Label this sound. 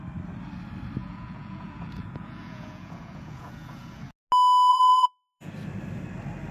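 telehandler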